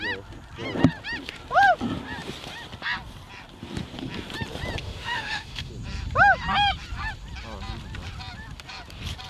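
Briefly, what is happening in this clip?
Snow geese calling: a steady stream of short, high, yelping honks, many overlapping.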